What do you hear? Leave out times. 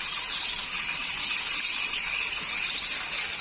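Steady riverside ambience: an even, unbroken hiss with a constant high-pitched band and no distinct events.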